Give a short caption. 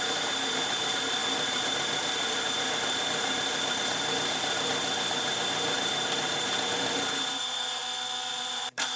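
Milling machine spindle running with a steady high whine while an end mill side-cuts a steel part.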